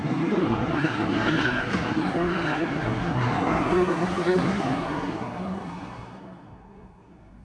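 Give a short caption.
BMW G80 M3's twin-turbo straight-six held at high revs while the car spins smoky donuts, its rear tires screeching on the pavement.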